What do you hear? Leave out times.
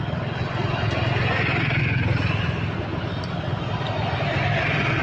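Vehicles passing on the road, two of them swelling and fading in turn.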